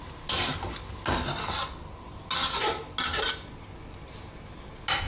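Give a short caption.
Spatula stirring and tossing chicken and vegetables in a wok.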